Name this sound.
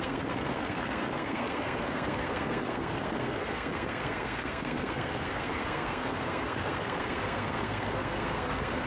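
rain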